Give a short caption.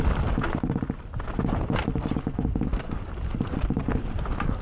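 Mountain bike riding fast down a rocky, gravel trail: tyres crunching over loose stone and the bike rattling with dense, irregular clicks and knocks, over a low rumble of wind on the microphone.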